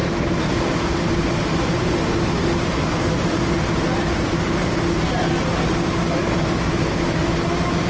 Medan Gopeng, Ipoh, Perak, Malaysia - drone log 22/02/2013
Ipoh bus terminal
(zoom h2, build in mic)
22 February 2013